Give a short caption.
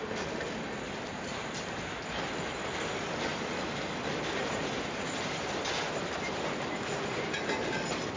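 Freight cars rolling past at speed.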